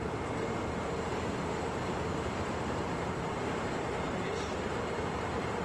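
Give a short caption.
A ship's electro-hydraulic steering gear running: its electric-motor-driven hydraulic pumps make a loud, steady mechanical noise with a constant hum.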